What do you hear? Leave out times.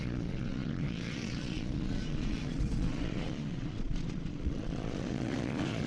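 Motocross dirt bike engines revving hard, their pitch climbing and falling again and again as the riders accelerate and shift.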